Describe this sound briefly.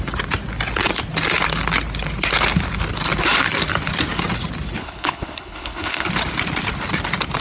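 9 mm plastic strapping band crinkling and clicking as its strips are bent and threaded through a woven piece by hand, in scattered irregular ticks with a few louder snaps.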